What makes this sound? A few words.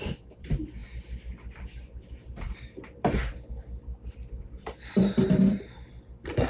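sink water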